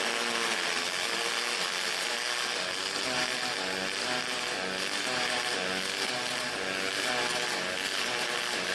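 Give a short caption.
HTP Revolution pulsed MIG welder running double-pulsed on aluminium: a steady hum.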